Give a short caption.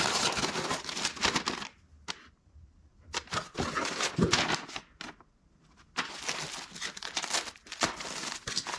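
Packaging being torn open and crumpled by hand: crackling, crinkling and tearing in irregular bursts.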